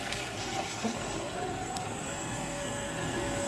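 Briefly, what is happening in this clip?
Radio-controlled model floatplane's motor and propeller whining as it taxis on the water, with water rushing and splashing at the floats.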